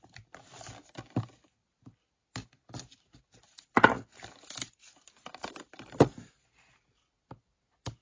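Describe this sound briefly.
Shrink-wrap plastic being torn and peeled off a Blu-ray case: irregular crinkling, scratching and tearing of the thin film.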